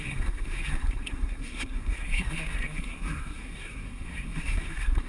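Low, uneven rumble with rustling of body movement and handling against a body-worn camera's microphone while a spinning rod is cast and worked.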